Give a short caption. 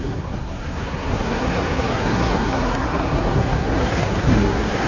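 Sea waves washing onto a rocky shore, the wash swelling and easing, with wind buffeting the microphone.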